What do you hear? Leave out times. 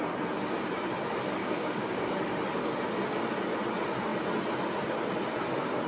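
Steady, dense roar of machine-shop noise that holds an even level throughout, with no distinct strikes or changes.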